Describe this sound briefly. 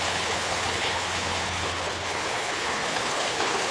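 Steady rushing noise of surf and wind on the beach.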